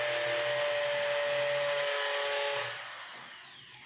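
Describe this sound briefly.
A power tool's electric motor whirring in two runs.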